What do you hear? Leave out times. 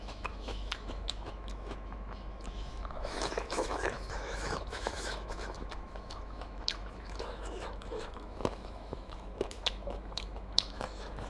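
Close-miked eating by hand: fingers working through mutton curry and rice, crunchy bites of raw green beans and chewing, with many short sharp clicks throughout.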